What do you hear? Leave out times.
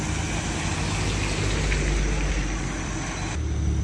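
Car driving on a wet road: a steady low engine and road rumble with tyre hiss.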